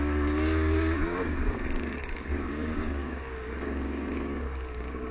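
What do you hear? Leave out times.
Dirt bike engine revving and running under way, its pitch rising and falling several times as the throttle opens and closes.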